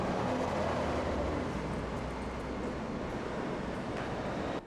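Loud, steady rumble of vehicle and transit noise, which drops sharply near the end.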